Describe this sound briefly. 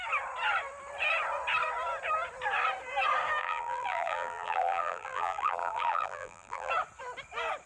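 A pack of beagles baying as they run a rabbit.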